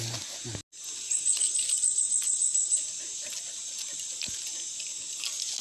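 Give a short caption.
Insects buzzing high and steady in the background.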